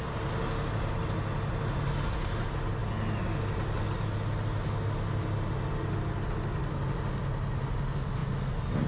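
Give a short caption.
2006 Peterbilt 379's CAT C15 diesel engine pulling the truck down the road.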